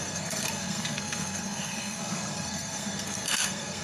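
Light kitchen handling noises while jelly is prepared in a pot: a few faint clicks and one short, louder scrape or clatter about three and a half seconds in, over a steady low hum.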